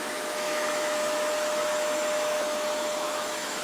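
Wet-and-dry vacuum cleaner running at full speed, a steady high motor whine over a rushing hiss of air, as it sucks water up off the floor into its tank.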